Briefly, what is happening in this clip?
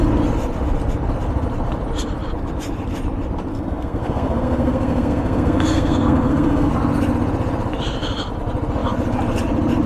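Royal Enfield Thunderbird 350's single-cylinder engine running as the motorcycle rides along, heard from the rider's seat.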